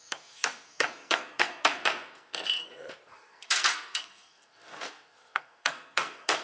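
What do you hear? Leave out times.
Claw hammer tapping on the metal of an Allis-Chalmers power director clutch assembly: a few irregular blows first.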